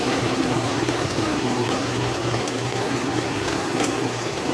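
Chopped okra and vegetables sizzling steadily in oil and butter in a pot, with a faint crackle. A couple of short sharp snips near the end as scissors cut open a paper packet.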